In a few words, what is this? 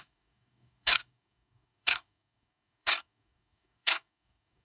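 clock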